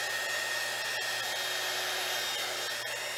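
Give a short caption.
Handheld electric hot-air blower running steadily, its whine drifting up and down a little, heating the wet resin to spread it over the table top.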